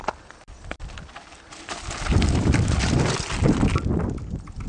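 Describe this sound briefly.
Mountain bike coming down a rocky trail right past the microphone: tyres crunching over loose stones and the bike rattling.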